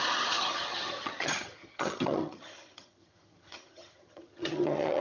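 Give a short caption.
Electric heat gun running: a steady rush of blown air with a motor whine.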